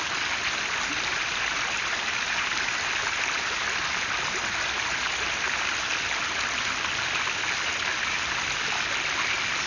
La Hulpe, Belgique - Argentine river
The two rivers Argentine and Mazerine confluence.